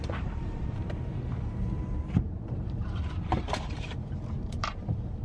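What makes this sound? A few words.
car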